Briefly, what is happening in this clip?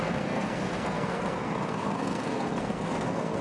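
A long procession of classic two-stroke Lambretta and Vespa scooters riding past one after another, their small engines running continuously with a rapid rattling exhaust beat.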